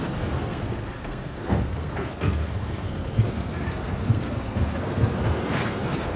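Heavy rain and storm noise, a steady hiss with a few low rumbles through it.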